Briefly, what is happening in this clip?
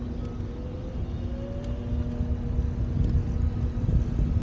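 Wind buffeting the microphone of a camera on a moving bicycle.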